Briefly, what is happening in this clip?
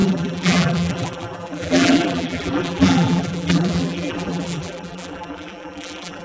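Aikido breakfalls.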